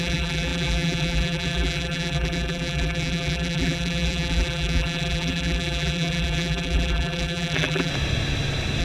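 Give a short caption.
Helicopter cabin noise in level flight: a steady low rotor and engine drone with a thin high whine over a hiss. A few sharp clicks break in now and then, about seven in all.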